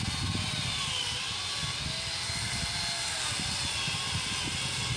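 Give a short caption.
Grinder saw (an electric angle grinder fitted with a saw attachment) running continuously while cutting a dead coconut palm trunk, its motor whine dipping and recovering again and again as the cut loads it.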